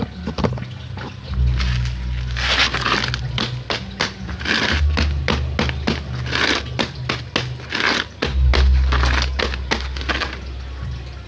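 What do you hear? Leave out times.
A bonsai's soil and roots being worked loose from its pot by hand: crumbling, tearing soil.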